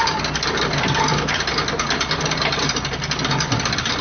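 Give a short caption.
Hand winch ratcheting steadily, a dense run of clicks, as it hauls the catamaran's mast upright.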